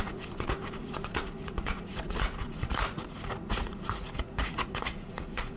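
Tarot deck being shuffled by hand: irregular soft snaps and riffles of the cards, with a few louder slaps near the middle.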